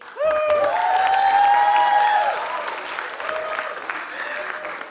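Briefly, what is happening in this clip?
Audience applause starting suddenly.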